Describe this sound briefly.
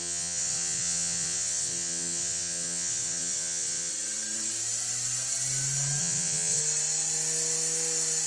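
Small reed-switch-triggered mini window motor, a magnet-rotor pulse motor, spinning fast with a high whine.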